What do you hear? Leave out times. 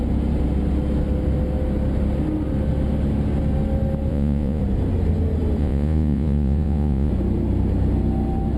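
1989 BMW 325i's M20B25 inline-six, with a Spec E30 exhaust and aftermarket muffler, heard from inside the gutted cabin accelerating hard onto the track. The revs climb in long pulls, broken by gear changes a few times.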